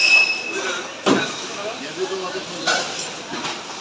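Busy market ambience: scattered background voices of shoppers and vendors. A short, high, steady squeal sounds right at the start, and a single sharp knock comes just over a second in.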